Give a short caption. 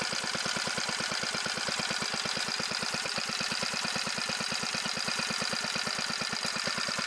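1976 Briggs & Stratton model 60102 two-horsepower single-cylinder engine running at a low, slow idle: a steady, even chug of firing pulses.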